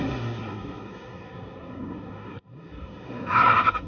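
Car driving noise that fades away and breaks off suddenly about two and a half seconds in, then a short, loud, high-pitched squeal near the end.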